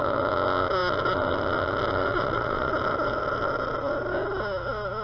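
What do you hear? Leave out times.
A man's long, high-pitched drawn-out vocal whine of indecision. It is held steady.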